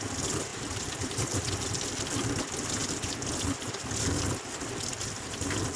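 Tap water running and splashing steadily onto a bunch of guava leaves rinsed by hand in a stainless steel sink.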